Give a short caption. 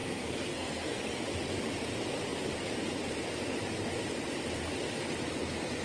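Forest stream rushing steadily, a constant, even wash of flowing water.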